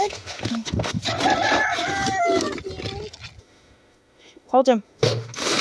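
A rooster crowing once: a short opening note, then a long drawn-out call lasting about two seconds.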